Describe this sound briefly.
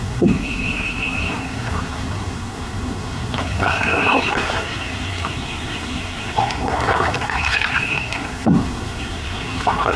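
Double-bladed kayak paddles dipping and splashing through the water in steady strokes, with a few sharp knocks among the strokes.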